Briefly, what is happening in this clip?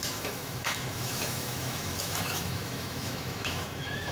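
A spoon stirring prawns into fried masala in a kadhai, knocking against the pan in several sharp metallic clinks.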